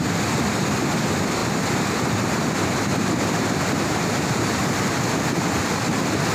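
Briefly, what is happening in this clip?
Muddy flash-flood torrent rushing down a river channel: a steady roar of water.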